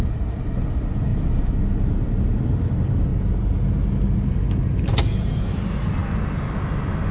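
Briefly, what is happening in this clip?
Car driving along a road, heard from inside the cabin: a steady rumble of engine and tyres.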